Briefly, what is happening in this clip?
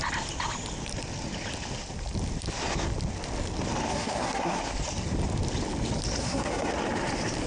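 Wind buffeting the microphone of a skier going fast downhill.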